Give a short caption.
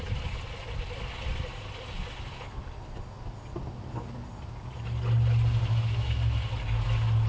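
Coolant poured from a plastic jug into a funnel on the radiator filler neck, trickling and splashing in two spells.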